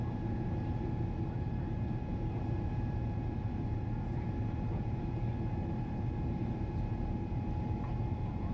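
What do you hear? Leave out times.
General Electric GE90 turbofan of a Boeing 777-300ER heard from inside the cabin in flight: a loud, steady drone with a constant whine over it.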